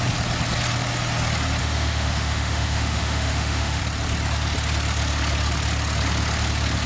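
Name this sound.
engine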